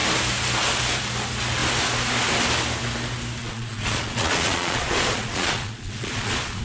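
Packaging being handled as a large shipping box is unwrapped: rustling and crinkling in uneven swells, loudest about halfway through, over a steady low hum.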